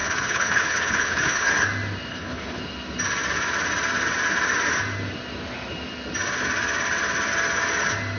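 Tormach CNC lathe turning an aluminium bar in repeated passes: three cuts of about two seconds each, with a hissing cutting noise and a steady high whine, separated by quieter pauses of about a second as the tool pulls back, each cut ending with a short low hum.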